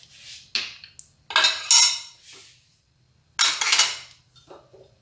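Metal kitchen utensils and dishes clinking and knocking together in two short clusters about two seconds apart, each a few ringing strikes, after a couple of lighter taps.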